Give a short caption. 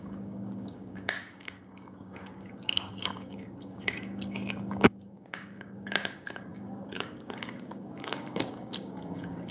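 Close-up chewing and biting of square pieces of slate: many sharp, crisp cracks as the stone breaks between the teeth, over a steady low chewing sound.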